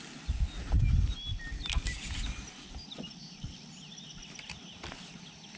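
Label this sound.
water splash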